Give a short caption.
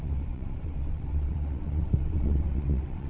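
Car interior road noise while driving: a steady low rumble of the engine and tyres on the road.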